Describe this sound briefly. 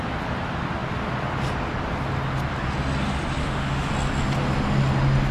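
Low, steady engine drone of the ro-ro cargo ship Seatruck Precision passing, over steady outdoor background noise.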